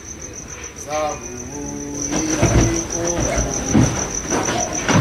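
Crickets chirping steadily in a high, evenly pulsed trill. About a second in there is a brief murmur from a voice. From about two seconds on come rustling and knocks of a person moving on a bed, the loudest thump about four seconds in.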